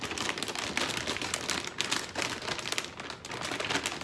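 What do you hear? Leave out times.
Plastic food pouch crinkling and crackling as hands dig inside it to pull out pieces of chicken.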